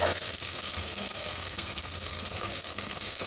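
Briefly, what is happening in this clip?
Raw turmeric-marinated chicken pieces dropped into hot sesame oil and shallots in a clay pot, setting off sizzling.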